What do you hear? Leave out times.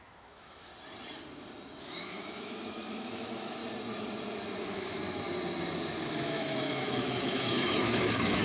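A giant electric RC monster truck's brushless motor and geared drivetrain whining, rising and falling in pitch as the throttle is worked.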